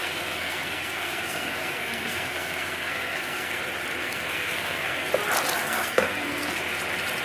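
Sugar syrup boiling in a stainless steel saucepan as it cooks down to caramel: a steady bubbling hiss. A couple of light knocks come about five and a half seconds in.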